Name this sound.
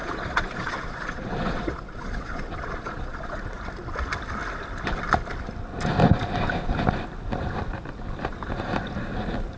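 water waves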